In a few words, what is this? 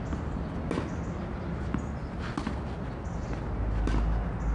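tennis ball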